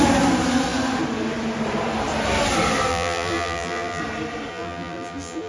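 Formula One car's turbocharged V6 hybrid engine passing close by, loud at first and then fading away over the following seconds, its pitch sliding slightly downward as it goes.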